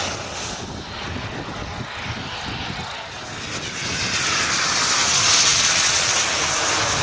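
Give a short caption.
Engine of a giant-scale radio-controlled model aircraft running in flight, swelling and fading several times as the model passes by.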